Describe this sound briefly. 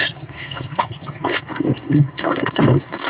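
Diesel fuel poured from the spout of a plastic fuel can into an empty plastic bucket.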